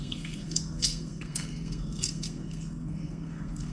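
A lemon squeezed by hand over the soup pot: a few short, wet squishes and crackles, over a steady low hum.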